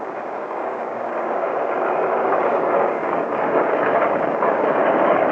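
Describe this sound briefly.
Rough industrial rumble of hot coke being dumped from the coke ovens into a quenching car.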